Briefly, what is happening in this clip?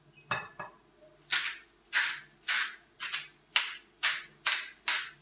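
A garlic clove being grated on a small metal hand grater.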